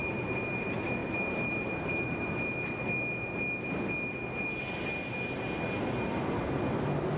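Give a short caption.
Budapest Metro Line 4 Alstom Metropolis train standing at an underground platform with a steady hum.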